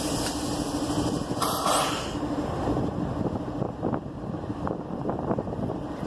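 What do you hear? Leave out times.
Diesel locomotive idling close by with a steady low drone.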